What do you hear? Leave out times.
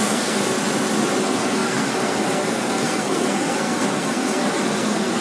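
2006 Komori Lithrone LS 529+C five-colour sheetfed offset press with coater running: a steady machine hum with several held tones.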